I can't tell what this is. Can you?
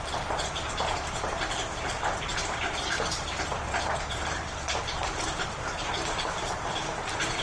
Soundscapes > Urban
Rain Outside of Window and Gutter
Rain recorded just outside of window, with both heavy and drizzling rain. Also starts with rain pouring from gutter.